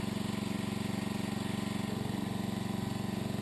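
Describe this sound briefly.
Engine running steadily at a constant speed, powering a homemade hydraulic log splitter while logs are split.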